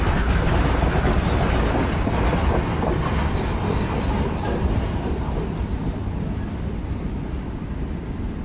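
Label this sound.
freight train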